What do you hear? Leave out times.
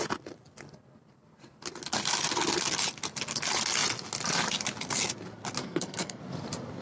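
Thin clear plastic snack bag crinkling as a hand rummages in it for fish crackers.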